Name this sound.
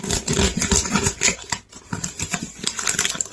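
packaging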